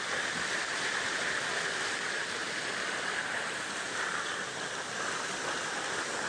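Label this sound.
water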